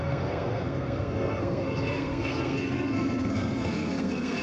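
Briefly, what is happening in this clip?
Twin-engine jet airliner climbing out after takeoff and passing low overhead: loud, steady jet engine noise with a thin high whine, and tones that slide down in pitch as it goes over.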